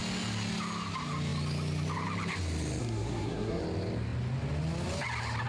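Racing car engines running and revving, their pitch stepping up and down, with tyre squeal.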